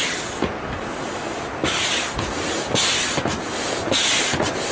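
Hand air pump pushing air through a hose into an inflatable kayak's chamber: a rhythm of short hissing rushes, about one stroke a second, with faint clicks between strokes.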